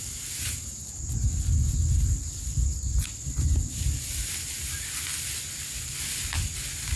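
Rustling and crackling of lemongrass stalks being pulled apart by gloved hands, with a few sharp clicks, over a steady high insect drone. Low rumbling is loudest from about a half to three and a half seconds in.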